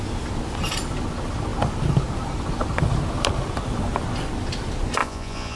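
Pileated woodpecker striking a fallen log with its bill while foraging: a few irregular, sharp knocks, the loudest two a little past the middle and near the end.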